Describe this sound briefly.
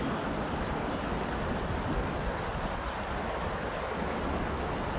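Shallow river running over rocks in a riffle: a steady, even rush of water.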